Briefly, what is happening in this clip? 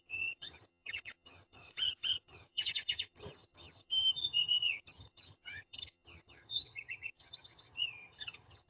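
Male tledekan gunung (hill blue flycatcher) singing on and on: a rapid, varied string of high whistles, slurred notes and trills.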